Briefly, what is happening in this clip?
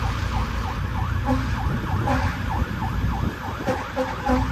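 Fire truck siren sounding in a fast, continuous warble, heard from inside the cab over the low running of the truck's Detroit Diesel Series 60 engine, with a few short, louder tonal blips.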